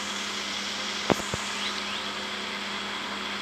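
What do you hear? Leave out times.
Steady background hum and hiss with a constant low tone. It is broken by a few faint short scratches and ticks of a pen moving on paper.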